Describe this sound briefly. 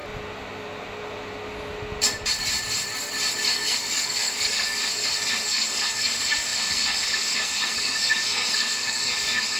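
Metal lathe turning a metal motor part, running with a few clinks.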